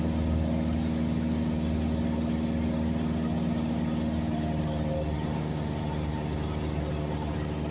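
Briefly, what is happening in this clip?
Cessna 172S's four-cylinder Lycoming engine and propeller droning steadily in cruise, heard inside the cabin.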